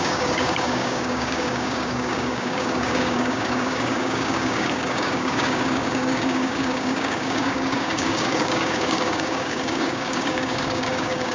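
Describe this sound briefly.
Aostirmotor S17 e-bike under way: a steady electric-motor hum with tyre and wind noise from riding.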